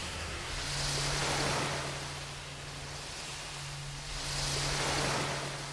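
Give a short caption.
Ocean surf washing in.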